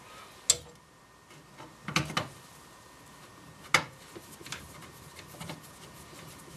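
Small screws and a screwdriver clicking against the metal bracket of a Sony CDP-CX350 CD changer as the bracket screws are set and driven in: sharp clicks about a second in and again near four seconds, a short clatter around two seconds, then faint ticking.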